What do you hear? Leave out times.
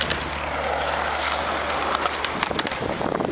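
Skateboard wheels rolling and grinding over rough concrete, with several sharp clacks of the board.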